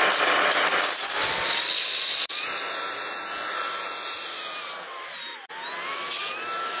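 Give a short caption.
Corvan K9 Pro cordless stick vacuum running with its motorised floor brush on carpet: a steady high motor whine over a rush of air.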